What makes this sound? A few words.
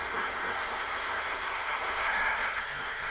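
toy motor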